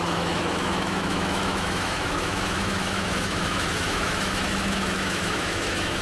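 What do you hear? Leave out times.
A motor running steadily: an even mechanical hum with a constant low tone.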